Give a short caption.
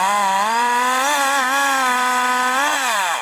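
A few sharp axe blows knocking felling wedges into a tree's back cut.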